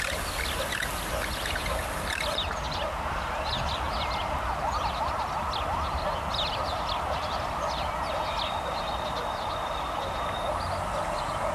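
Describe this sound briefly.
An emergency-vehicle siren wailing, growing louder.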